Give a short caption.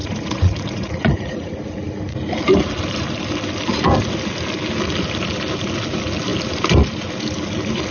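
Stew simmering in a pan.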